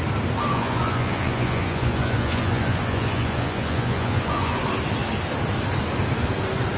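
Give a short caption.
Steady high-pitched insect chorus, pulsing slightly, with scattered short bird calls over it.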